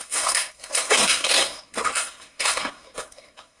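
A small plastic toy figure and its packaging handled in the hands: a sharp click at the start, then several short bursts of crinkling and clicking with brief pauses between.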